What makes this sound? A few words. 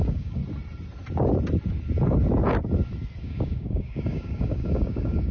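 wind noise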